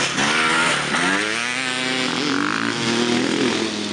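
Dirt bike engine accelerating hard. Its pitch climbs, drops back and climbs again about half a second and again about a second in as it shifts up, then holds near full speed.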